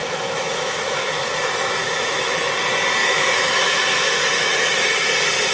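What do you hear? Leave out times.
Turbine-powered radio-controlled Mi-24 Hind model helicopter running.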